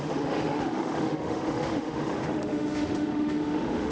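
Paris Métro Line 8 train (MF 77 stock) running into a station, heard from the cab: a steady whine over continuous wheel-on-rail noise, with a few clicks from the track.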